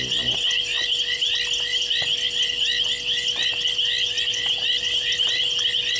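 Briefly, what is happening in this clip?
A frog chorus at a waterhole at night: many frogs calling together in a dense, fast run of short high-pitched notes.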